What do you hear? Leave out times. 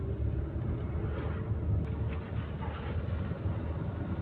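Vehicle cabin noise while driving on a wet road: a steady engine and tyre rumble.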